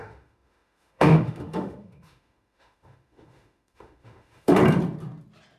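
Old bricks thrown into a steel two-wheeled hand cart: two loud thuds about three and a half seconds apart, each trailing off in a short clatter.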